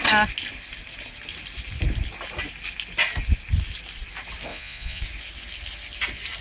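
Bacon and pancakes frying on a large steel griddle: a steady sizzle, with scattered taps and scrapes of a metal spatula as pancakes are turned. A brief, loud pitched sound comes about a third of half a second in.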